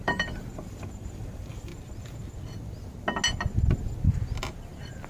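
Metallic clinks of a steel handle working in a hydraulic bottle jack under a tractor's rear axle, coming in three short clusters with a couple of low thuds in the middle.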